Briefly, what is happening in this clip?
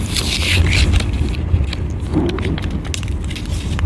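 Foam pad being peeled by hand off the top of an EVE 230 Ah LiFePO4 battery cell.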